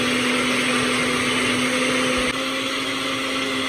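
Electric countertop blender running at a steady, even hum as it purées tomato and chile into a smooth sauce; it gets a little quieter about two seconds in.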